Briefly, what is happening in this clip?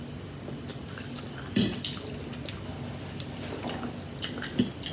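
Close, wet chewing and mouth sounds of a person eating eggs with cheese: irregular soft smacks and ticks throughout, with a few sharp clicks standing out.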